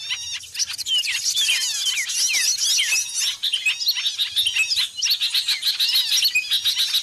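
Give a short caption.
Dense, continuous chorus of many small songbirds chirping and twittering over one another, a bird-lure recording that mixes bulbul and flycatcher calls. A few dull low thumps sound now and then.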